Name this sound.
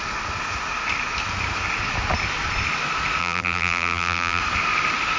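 car horn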